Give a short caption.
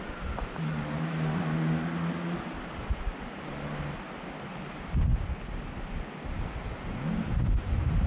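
Dirt bike engine approaching, growing louder with revs rising and falling.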